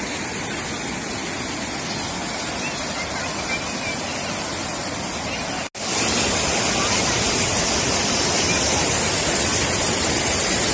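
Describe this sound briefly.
Floodwater from an overflowing river rushing over a low dam and churning through rapids, a steady loud rushing of water.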